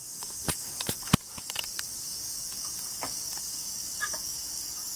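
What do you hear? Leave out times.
A steady, high-pitched chorus of summer insects.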